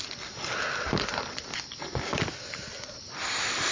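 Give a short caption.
Cooked crab shells cracked and pulled apart by hand, with a few sharp cracks over soft rustling.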